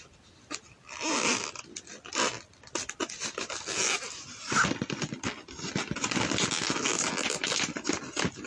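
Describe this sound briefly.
Cardboard backing of a blister-packed craft kit being torn off by hand, with the clear plastic tray crinkling.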